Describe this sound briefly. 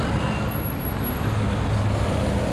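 City street traffic: a steady rumble of engines and tyres.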